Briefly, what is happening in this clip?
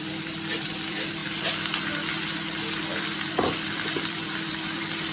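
Freshly added chopped onion sizzling in hot oil with garlic in a nonstick wok, stirred with a silicone spatula: a steady frying hiss with small scraping ticks.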